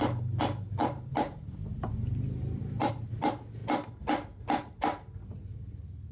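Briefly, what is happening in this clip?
Piston being tapped down through a ring compressor into the cast-iron cylinder of a Kohler K341 single-cylinder engine with a wooden tool handle.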